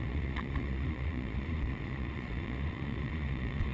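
Steady low rumble of engine and tyre noise inside an older Mercedes-Benz car cruising on a highway, with a brief click about half a second in.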